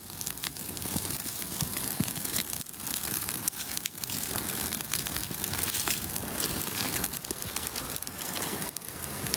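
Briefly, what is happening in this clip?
Dry oak and bay leaves catching and burning in a freshly lit campfire lay of stacked sticks: a steady, dense crackling full of small irregular snaps as the flames spread through the tinder.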